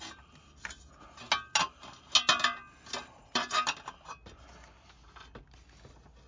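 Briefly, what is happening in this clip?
Metal parts of an engine's cooling fan and fan clutch knocking, clinking and scraping against one another and the engine as they are handled in a tight space.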